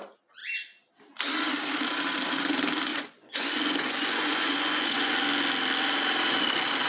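Cordless drill spinning a corn cob against a metal grater, the motor's steady whine over the rasp of kernels being grated off. It gives a brief blip about half a second in, runs for about two seconds, stops for a moment, then runs again.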